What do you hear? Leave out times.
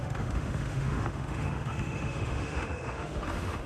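Honda CG125 motorcycles' single-cylinder four-stroke engines running steadily while riding at speed.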